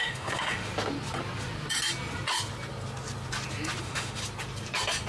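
Plate and metal spoon clinking against each other and the tableware, several separate short clinks over a few seconds.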